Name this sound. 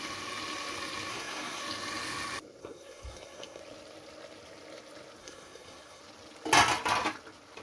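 frying pan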